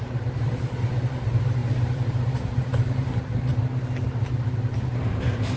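A steady low machine hum runs throughout, with a few faint rustling clicks, the clearest about five and a half seconds in.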